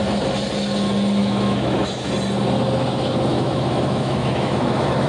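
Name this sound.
freight train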